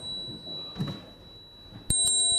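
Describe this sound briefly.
Small brass hand bell shaken rapidly.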